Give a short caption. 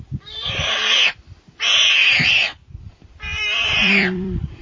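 A wild pig caught by a lion squealing in distress.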